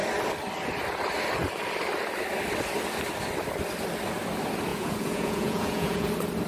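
A steady engine hum under rough wind noise on the microphone.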